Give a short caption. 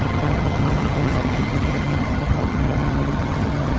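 Steady road and traffic noise from a car driving.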